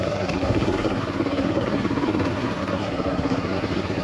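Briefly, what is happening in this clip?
Single-cylinder dual-sport motorcycle engine running at a steady low trail speed, heard from on board the bike, its pitch shifting slightly with the throttle.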